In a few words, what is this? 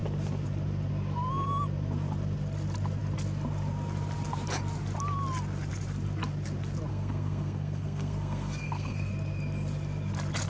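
animal calls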